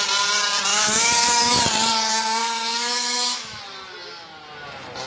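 Remote-control toy Ferrari car's engine sound as it drives along the road, a steady, slightly wavering engine note that sounds like a real car. It drops off sharply nearly three and a half seconds in and carries on more quietly as the car moves away.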